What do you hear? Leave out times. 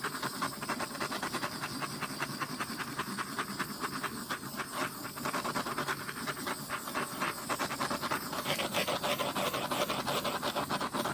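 Handheld torch flame hissing steadily with a fast flutter as it is passed over wet acrylic pour paint, heating the surface to pop the air bubbles.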